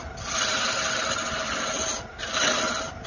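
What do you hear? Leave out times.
Wood lathe.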